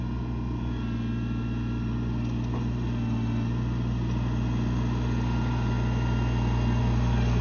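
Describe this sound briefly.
Kubota BX2380 compact tractor's three-cylinder diesel engine being started: a short stretch of cranking.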